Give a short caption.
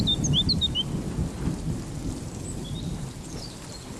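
Thunder rolling over steady rain.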